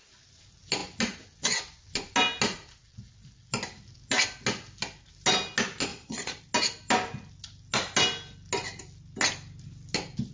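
Metal spoon scraping and clinking against a stainless steel frying pan in quick, irregular strokes as squid and onions are stirred.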